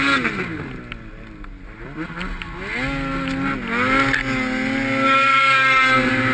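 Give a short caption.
Snowmobile engines revving, the pitch rising and falling several times as the sleds climb and turn in deep snow.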